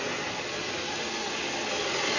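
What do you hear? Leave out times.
Radio-controlled drift cars sliding around the track, their hard drift tyres scrubbing on the surface. The noise swells and fades several times as the cars come close and move away.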